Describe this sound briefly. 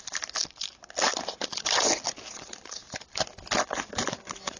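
Plastic foil wrapper of a trading-card pack being torn open and crumpled by hand.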